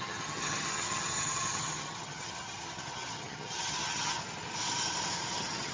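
Chisel scraping a green bamboo tube as it spins on a lathe, in several long scraping passes of about a second each, over the steady hum of the lathe running.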